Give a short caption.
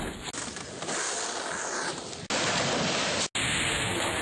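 Skateboard wheels rolling, with sharp clacks of the board popping and landing.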